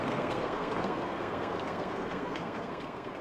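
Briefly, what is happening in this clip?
Rain falling: a steady patter of many small drops, slowly fading out.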